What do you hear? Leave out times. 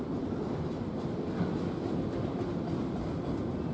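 Autorack freight cars rolling past on steel wheels: a steady rumble and clatter of the train on the rails.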